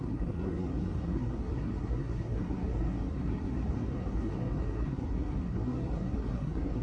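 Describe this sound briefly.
Steady roar of an Airbus A321's jet engines and airflow heard inside the passenger cabin, heaviest in the low end, with a faint steady high whine above it.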